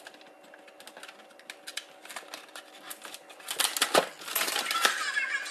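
Hands handling a doll box's cardboard insert with clear plastic tabs. At first there are light clicks and taps, then about four seconds in comes louder rustling and scraping of card and plastic as the sheet is lifted.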